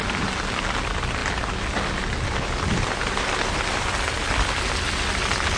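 Steady rain falling on a wet street, with a low rumble of wind buffeting the microphone.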